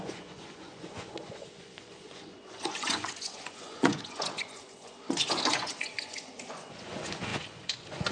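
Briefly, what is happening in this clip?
Water poured from a plastic bucket into a large plastic tub, splashing in irregular bursts.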